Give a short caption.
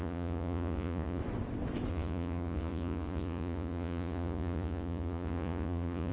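Yamaha WR250R's single-cylinder four-stroke engine running at steady cruising revs, under heavy wind noise on the microphone.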